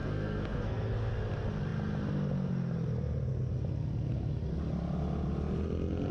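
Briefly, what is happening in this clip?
Sport motorcycle engine heard onboard at track speed.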